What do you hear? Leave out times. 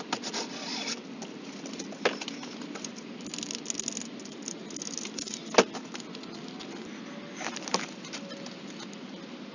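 Scattered clicks, scrapes and rubs of a plastic waste pipe and its fittings being handled and worked on at a workbench, with short spells of scraping and single sharp knocks.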